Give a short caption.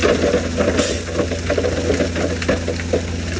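Heavy diesel engines of a bulldozer and dump trucks working.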